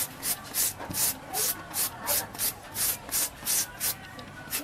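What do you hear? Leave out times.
A raw carrot being shredded on a handheld julienne grater.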